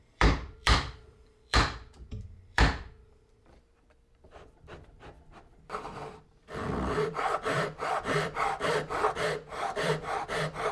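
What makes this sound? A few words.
mallet and chisel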